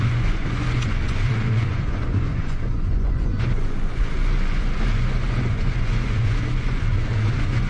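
A car driving through a torrential downpour, heard from inside the cabin: a steady hiss of heavy rain and wet tyres over a low engine and road drone.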